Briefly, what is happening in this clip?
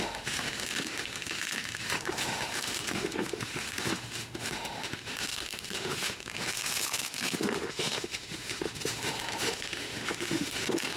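Plastic bubble wrap crinkling and crackling as it is handled and pulled open by hand, in irregular bursts of rustling that grow louder at a few points.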